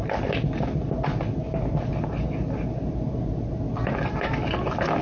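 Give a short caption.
Hands squishing and kneading sticky glue slime in a plastic bowl, wet smacking clicks at uneven intervals.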